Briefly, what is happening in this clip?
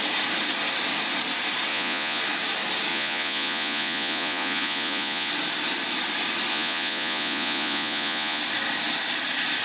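Steady, unchanging machine whir with a hissy top end, from the motor-driven rig running a dry blade-pitch test on a Kaplan turbine hub.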